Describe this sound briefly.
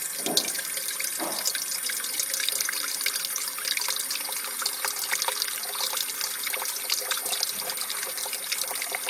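Water from a stainless steel drinking fountain (bubbler) streaming into its metal bowl, splashing and running down the drain.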